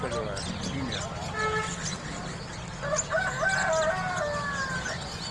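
Many caged birds, cockatiels among them, chirping and calling over one another, with a longer, drawn-out call slowly falling in pitch from about two and a half to four and a half seconds in.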